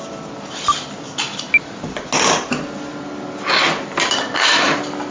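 Light clicks and knocks of a plastic lamp socket and its screw ring being handled and fitted into a thin metal wire lampshade frame, a few small ticks first and the loudest knock about four and a half seconds in.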